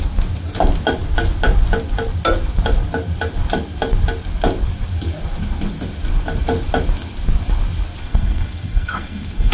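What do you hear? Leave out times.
Ginger strips sautéing in hot oil in a coated saucepan, sizzling, with a slotted spatula repeatedly scraping and clacking against the pan as they are stirred.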